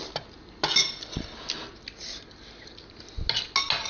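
Metal spoons clinking against dishes: a few separate clinks, one about a second in with a brief ring, then a cluster near the end, the sharpest just before four seconds in.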